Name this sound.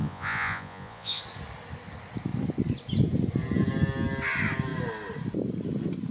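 crow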